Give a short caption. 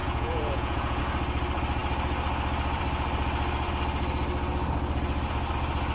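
Frontier OS27 portable bandsaw mill's small gasoline engine running steadily at idle, with an even, fine pulsing beat.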